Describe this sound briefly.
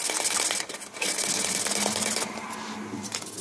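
A small bone needle blank being scraped and rubbed by hand with sandpaper.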